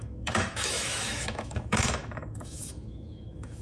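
Sliding-blade paper trimmer cutting a strip of card: a sharp click as the blade carriage is pressed down, about a second of scraping as it slides along the track through the card, then another sharp click about one and a half seconds in.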